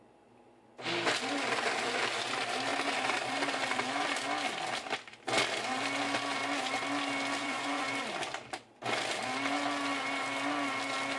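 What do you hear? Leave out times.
Hamilton Beach personal blender blending a protein shake with crushed ice.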